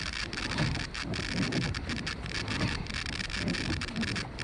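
Water rushing and splashing along the hull of a rowed surf boat under hard strokes, with oar splashes and knocks, and wind buffeting the microphone.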